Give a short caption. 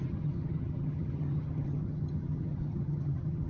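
Cabin noise of a Boeing 737-800 landing.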